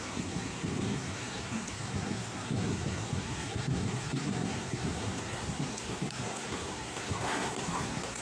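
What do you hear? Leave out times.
Horse cantering on soft arena footing: a running series of dull hoofbeat thuds over a steady hiss.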